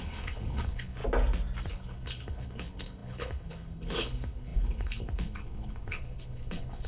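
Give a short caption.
Close-miked chewing and wet mouth smacking of a man eating rice and chicken in thick red chilli gravy with his fingers.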